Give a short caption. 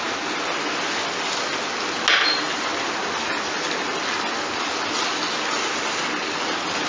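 Onion and poppy-seed paste mixture sizzling steadily in a frying pan.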